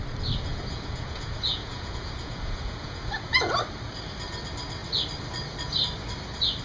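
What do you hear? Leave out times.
Four-week-old standard poodle puppies whimpering.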